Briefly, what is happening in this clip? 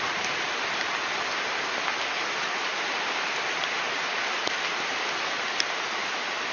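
Steady rain hissing as it falls on grass, puddles and a wet walkway during a thunderstorm, with scattered sharp drop ticks.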